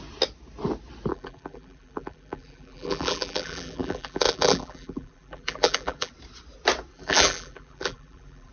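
Tokyo Marui AA-12 airsoft shotgun being handled: scattered clicks, taps and rustling from its plastic body and folding stock, with one sharp clack about seven seconds in, the loudest sound.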